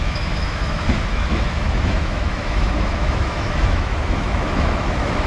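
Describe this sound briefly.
Approaching electric-hauled express train.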